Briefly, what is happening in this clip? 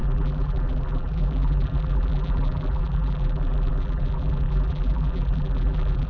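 A 2010 IC FE school bus's MaxxForce DT inline-six diesel engine running at a steady cruise under way, with a continuous low hum over road and tyre noise.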